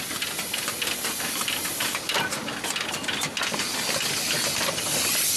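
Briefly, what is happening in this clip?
Amemiya No. 21 narrow-gauge steam locomotive and its coaches running past, wheels clicking over the rail joints.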